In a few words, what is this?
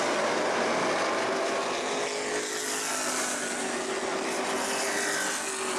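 race car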